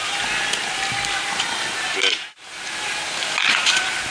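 A bat cracks against a baseball about three and a half seconds in, the loudest sound, with a few quick clicks after it, as a ground ball is hit to the infielder. A softer sharp knock comes about two seconds in, just before a brief dropout in the sound.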